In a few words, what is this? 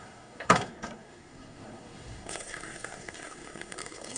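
pouring water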